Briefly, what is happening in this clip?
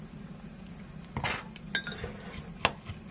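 Kitchen prep sounds.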